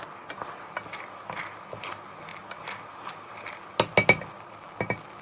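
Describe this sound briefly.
Wooden spoon stirring rose petals in sugar syrup in a stainless steel pot, with soft scrapes and light clicks.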